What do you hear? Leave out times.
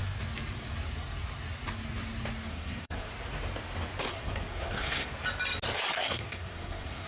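Irregular clinks and knocks of metal kitchenware, utensils against pots and dishes, over a steady low hum.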